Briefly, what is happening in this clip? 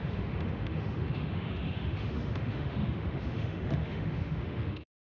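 Steady outdoor urban background noise, mostly a low rumble, with a few faint high chirps.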